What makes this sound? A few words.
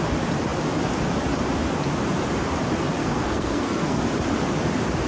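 ocean waves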